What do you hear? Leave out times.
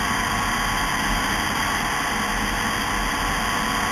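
Snowmobile engine running at a steady cruising speed along a trail, heard from on board, with a steady rush of noise over the hum.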